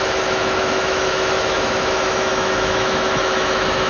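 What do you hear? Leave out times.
Demag mobile crane's engine and hydraulics running steadily under load as it holds and swings a heavy lift.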